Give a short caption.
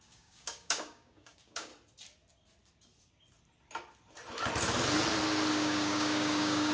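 A few light clicks.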